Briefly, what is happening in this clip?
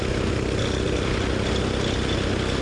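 Realtree RT200 mini bike's 196cc single-cylinder four-stroke engine running steadily at high revs under way. It has a Go Power Sports stage 1 kit, a custom exhaust and its governor spring zip-tied.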